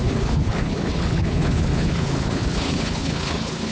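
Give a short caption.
Wind buffeting the microphone in irregular low gusts.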